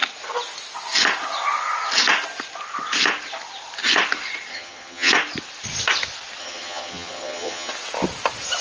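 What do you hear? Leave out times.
Large kitchen knife slicing a peeled pineapple on a wooden chopping board.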